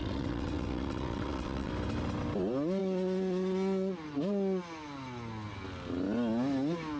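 TM Racing 100MX two-stroke minicross engine revved hard several times, held high for about a second at a time and dropping back between, with the clutch slipped to work the stuck bike free.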